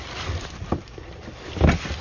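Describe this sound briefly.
Cardboard shoe box and tissue paper being handled.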